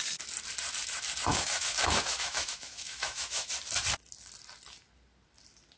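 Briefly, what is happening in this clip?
Plastic cling wrap crinkling and rustling as it is pulled and pressed around a sandwich, with a few sharper crackles.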